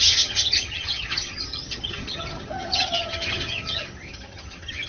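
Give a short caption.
Wild songbirds chirping and twittering, many quick high notes overlapping throughout.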